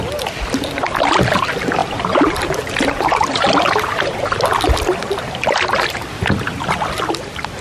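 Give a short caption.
Kayak paddle dipping and pulling through calm lake water, with irregular splashes and drips.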